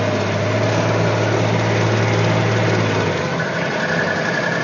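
An engine running steadily with a low, even hum. About three and a half seconds in, the low hum drops away and a steady higher whine takes over.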